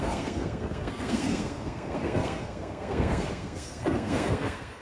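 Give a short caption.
A BNSF double-stack intermodal freight train's well cars rolling past close by at speed, the steel wheels clattering in repeated beats over the rail.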